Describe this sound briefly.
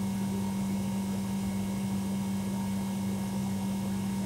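Steady low electrical hum over quiet room tone, with a fainter higher steady tone above it.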